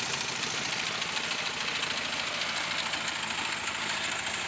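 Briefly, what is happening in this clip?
Horizontal single-cylinder diesel engine of a homemade multi-purpose vehicle running loud and steady with a knocking beat.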